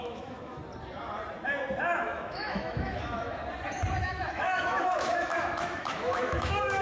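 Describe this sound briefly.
Basketball bouncing on a hardwood gym floor during play, echoing in the gym, amid steady shouting and talk from players and spectators.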